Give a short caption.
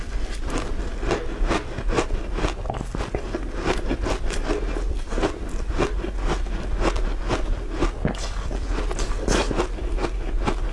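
Shaved ice coated in matcha green tea powder being bitten and chewed close to the microphone: a dense, continuous run of crunches.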